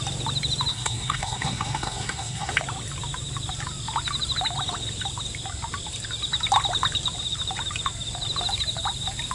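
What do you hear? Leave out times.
Water jet from a small 5 V solar fountain pump splashing and trickling back onto a pond surface in a steady patter of drops.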